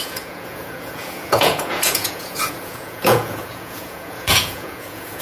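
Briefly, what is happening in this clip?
Steel spoon clinking against kitchen dishware while scooping mint chutney paste.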